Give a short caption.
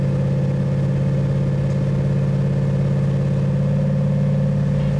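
Car engine idling steadily, pulled down to idle RPM by a heavy electrical load of around 350 amps from a battery load tester.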